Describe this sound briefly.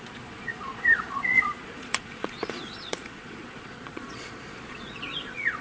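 Birds chirping: short, scattered calls.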